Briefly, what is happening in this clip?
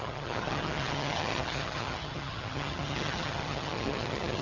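Wind buffeting the microphone over the rush of water along a sailing yacht's hull as it moves at speed through waves. The low rumble swells and eases in surges as gusts and waves pass.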